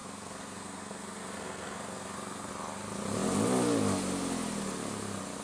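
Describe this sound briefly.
A Chevrolet Sonic's 1.8-litre four-cylinder engine with the muffler removed, idling through the open exhaust and revved in about six short blips. Each blip rises in pitch and falls back to idle.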